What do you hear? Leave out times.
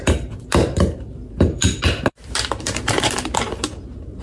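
Plastic grocery bags and onion packaging rustling and crinkling as they are unpacked and opened, with scattered clicks and handling knocks.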